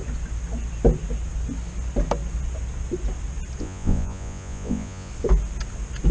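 Scattered light knocks and taps of gear being handled in an inflatable PVC fishing boat, at irregular intervals, over a steady low rumble.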